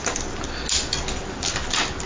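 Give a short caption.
Household scissors snipping through the clear plastic carrier sheet of cut glitter iron-on vinyl: a series of short, irregular snips.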